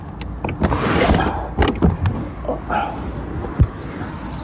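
Handling noise beside a wheeled suitcase inside a car: scattered clicks and knocks with a brief rustle about a second in, and one sharp thump a little before the end as the camera is picked up.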